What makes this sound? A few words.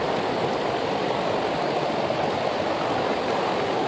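river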